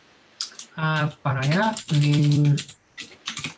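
Computer keyboard typing: a few scattered keystrokes near the start and a short run of them near the end. A man's voice speaks briefly in the middle and is the loudest sound.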